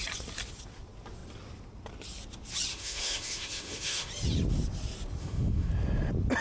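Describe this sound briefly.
Fishing pole being handled, its carbon sections rubbing and scraping against the hands and kit with scattered clicks.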